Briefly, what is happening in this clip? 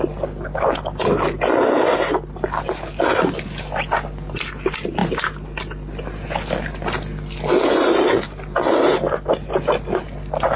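Close-miked mouth sounds of eating instant noodles: several loud, long slurps as strands of noodles are sucked in.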